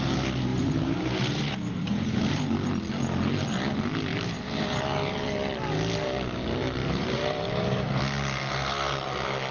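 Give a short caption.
Side-by-side UTV engines revving hard and repeatedly rising and falling in pitch as they race up a rocky hill.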